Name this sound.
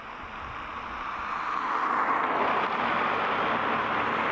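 traffic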